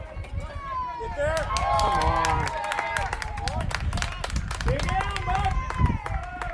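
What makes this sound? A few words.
baseball bat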